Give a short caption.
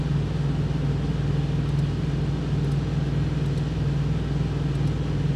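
Idling engine's steady low hum, heard from inside a truck's sleeper cab.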